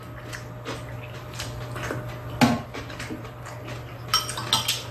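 Metal spoons clinking and scraping against bowls, scattered irregular clinks with one louder clack about two and a half seconds in, over a steady low hum.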